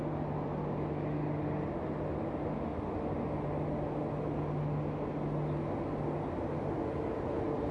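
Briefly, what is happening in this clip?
Indian Railways LHB passenger train rolling slowly along the platform.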